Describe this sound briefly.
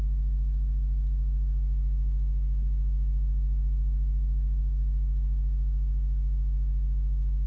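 Steady low electrical hum with a stack of even overtones, unchanging throughout: mains hum picked up by the recording.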